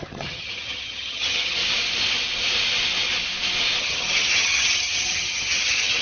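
Earloop mask-making machine running as mask fabric is fed through it, with a steady hiss that comes in about one and a half seconds in, after a few light clicks.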